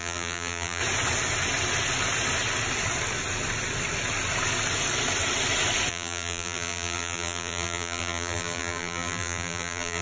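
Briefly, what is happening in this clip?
Breaded chicken deep-frying in a pan of hot oil: a steady sizzle of bubbling oil.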